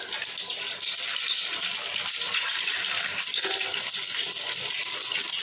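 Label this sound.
frying oil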